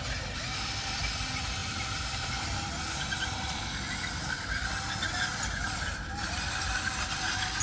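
Huina remote-control excavator running: a steady mechanical drone with short whines that rise and fall as the arm and bucket move.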